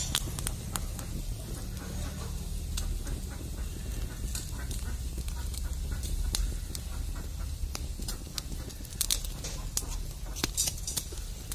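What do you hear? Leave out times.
Open wood fire crackling and popping under skewered pork, with scattered sharp pops over a low steady rumble.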